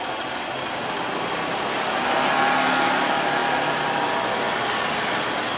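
Street traffic noise, with a vehicle engine rising in the mix about two seconds in and fading again after a couple of seconds.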